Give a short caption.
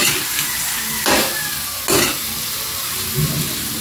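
Spatula scraping and knocking against a metal wok as shrimp are stirred and turned, over a steady sizzle of frying oil.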